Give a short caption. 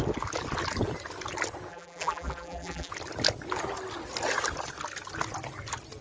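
Hands crumbling a dry sand-cement chunk into a plastic tub of water and working the wet grit between the fingers.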